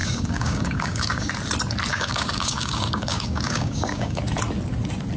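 A chocolate Labrador licking and chewing scraps of food off a plate, a steady run of quick wet clicks and smacks of tongue and teeth, over a steady low background rumble.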